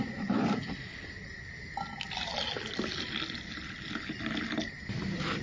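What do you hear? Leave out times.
Hot milk tea poured from an aluminium camping pot into a metal mug, after a few knocks of cookware. A thin steady high tone runs underneath.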